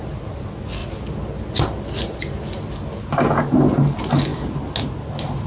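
Rusted Knipex side cutter being worked in a steel bench vise: scattered faint metallic clicks, with a gritty scraping and creaking run about three and a half seconds in as the stiff, rusted joint is forced, then two more clicks near the end.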